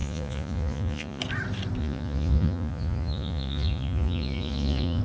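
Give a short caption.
Songbirds chirping over a steady low hum, with a few light clicks and knocks.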